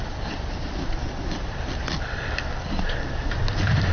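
A Bowie knife's edge shaving and scraping down a stick of frozen wood, faint, with a few small ticks as the blade bites.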